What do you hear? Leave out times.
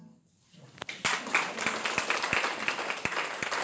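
The last strummed chord of two acoustic guitars rings out and dies away.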